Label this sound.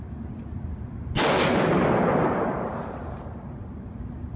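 rifle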